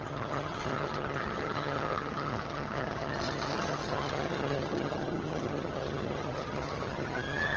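TFS tram running past close by: a steady rumble of wheels on rails and running gear that holds level as the cars go by.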